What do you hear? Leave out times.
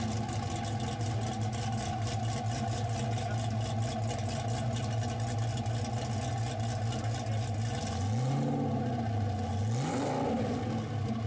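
Hennessey Venom F5's twin-turbo V8 idling, heard from behind at the exhaust.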